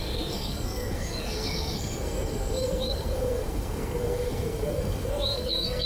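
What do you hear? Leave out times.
Dawn chorus of garden birds: several songbirds singing over one another.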